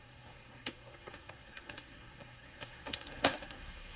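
Scattered small plastic clicks and knocks as a USB cable's plug is pushed into the USB port of an Epson EcoTank L495 printer and the cable is handled, with the loudest click about three and a half seconds in.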